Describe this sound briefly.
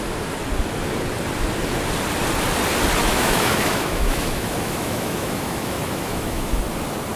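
Ocean surf.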